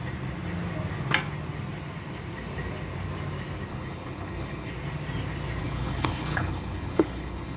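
A few short, sharp budgerigar chirps over a steady low rumble: one about a second in and three near the end, one of them a quick falling note.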